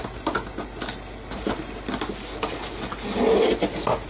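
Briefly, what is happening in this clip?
Small craft pieces being handled and set down on a work table.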